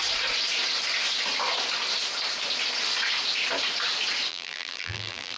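Hot deep-frying oil in a wok sizzling and crackling hard as carrot and Japanese leek are dropped in with the fried king oyster mushroom pieces to oil-blanch them. A few low thumps come near the end.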